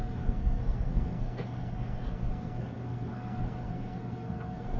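Steady hum of commercial kitchen machinery, a constant drone with one sustained tone over a low rumble, with a couple of faint clicks.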